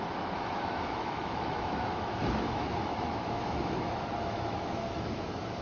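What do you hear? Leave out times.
Kobe Municipal Subway 1000 series train running, heard on board: the whine of its IGBT-VVVF inverter and traction motors over the steady wheel-on-rail rumble, the whine falling steadily in pitch as the train slows.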